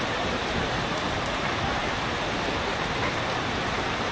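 Heavy rain pouring down steadily, an even, unbroken rush of falling water.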